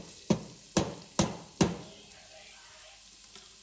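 Five sharp knocks, about two a second, as a cutting board is tapped against the rim of a stainless steel pot to shake minced garlic off it, followed by a steady soft sizzle of the garlic frying in hot olive oil.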